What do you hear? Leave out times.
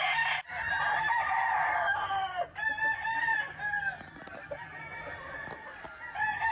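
Gamefowl roosters crowing and clucking, several birds calling over one another.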